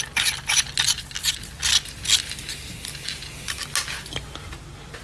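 Stainless-steel hookah stem and downstem being handled: a run of small clicks and rubs of metal and rubber parts, then one sharper click about three and a half seconds in.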